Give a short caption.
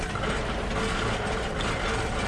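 Close-up sound of the Shay geared steam locomotive SL-31's truck running: bevel gears meshing and wheels on the rails in a steady, dense mechanical clatter.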